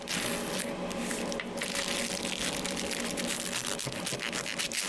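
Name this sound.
knife cutting bread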